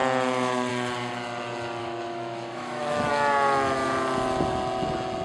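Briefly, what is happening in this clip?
Propeller engines of two radio-controlled scale warbird model airplanes droning as they fly past.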